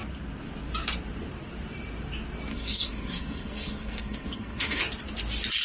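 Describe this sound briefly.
Scattered clicks and knocks as a large photo frame and its backing board are handled and pressed into place on a workbench.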